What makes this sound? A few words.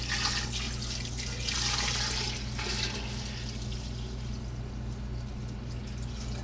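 pouring water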